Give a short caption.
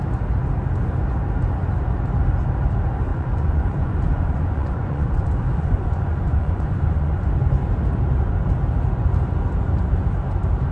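Steady low drone of road and engine noise inside a car's cabin while driving at highway speed.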